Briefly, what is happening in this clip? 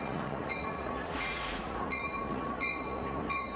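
A train rolling slowly past at close range, its coaches and diesel locomotive making a steady rolling noise.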